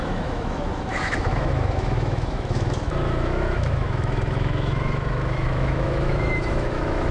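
Suzuki Gixxer's single-cylinder engine running as the motorcycle rides along a road; its note grows stronger about a second in as the bike gets under way. Wind noise on the microphone runs underneath.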